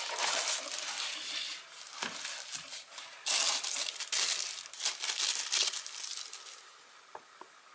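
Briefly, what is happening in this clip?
Cardboard packaging being handled: box flaps and inserts scraping and clicking, and a plastic-wrapped lamp rustling, in irregular bursts. There is a short lull.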